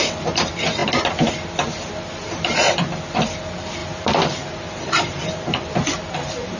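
Metal spatula stirring and scraping a thick masala paste around an aluminium kadhai, with irregular scrapes and light knocks against the pan as the masala is roasted.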